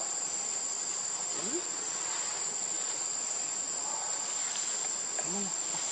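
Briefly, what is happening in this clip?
Steady, high-pitched drone of forest insects, one unbroken tone.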